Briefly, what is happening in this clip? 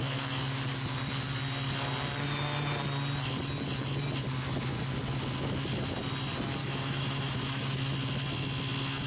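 Small quadcopter drone flying, its motors and propellers giving a steady hum with a constant high whine over it.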